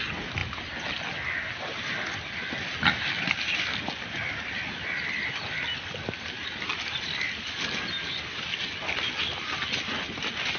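Several pigs grunting and snuffling as they root through plastic litter, with the rustle and crinkle of the wrappers under their snouts and one louder crack about three seconds in.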